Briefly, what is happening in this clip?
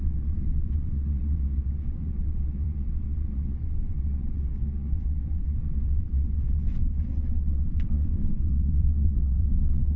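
Airbus A319 cabin noise.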